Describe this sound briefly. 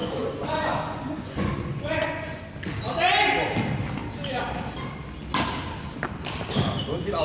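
Voices echoing in a large sports hall, with repeated sharp cracks of badminton rackets striking shuttlecocks and impacts on the wooden court.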